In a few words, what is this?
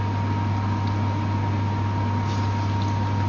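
deep frying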